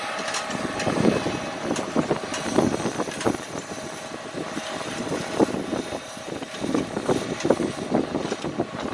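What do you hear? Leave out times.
Tractor engine running steadily while pulling a disc ridging implement through dry, stony soil, with a dense, irregular crackle and knocking of clods and the implement working the ground.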